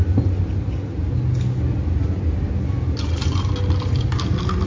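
Steady low hum, with light clicks and clinks of cutlery against a plate from about three seconds in.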